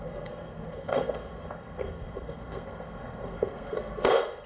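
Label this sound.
fan grille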